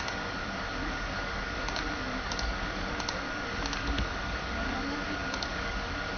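Scattered clicks of a computer mouse and keyboard, a few sharp clicks spaced irregularly, some in quick pairs, over a steady background hiss with a faint constant tone.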